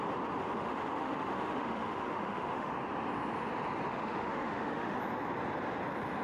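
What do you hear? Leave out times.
Steady road traffic noise from busy multi-lane city roads, a continuous rush of passing cars and trucks.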